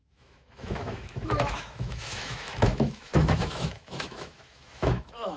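A heavy portable inverter generator being hauled out of its cardboard shipping box: cardboard scraping and plastic wrap crinkling, with two heavy thumps about two and a half seconds in and a man's short grunts of effort.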